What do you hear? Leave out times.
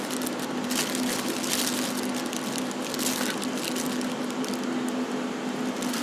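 Steady motor hum of a stainless-steel ice cream machine, with plastic bags rustling and crinkling as coconut ice cream is scooped into them.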